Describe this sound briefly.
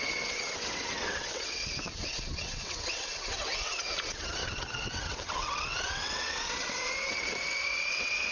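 Onboard sound of a Tamiya TT-01 radio-controlled car's electric motor and gear drive whining, the pitch climbing and dropping several times as the throttle is worked. Under it runs a constant rumble of the tyres on rough, wet tarmac.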